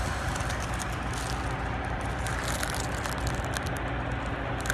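Steady low vehicle-engine rumble, with faint small clicks and crackles over it.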